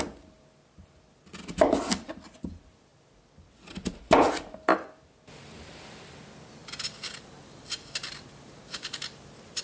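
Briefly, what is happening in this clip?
Chef's knife slicing whole raw sweet potatoes into thick rounds on a wooden cutting board: about ten separate cuts, each ending in a sharp knock of the blade on the board.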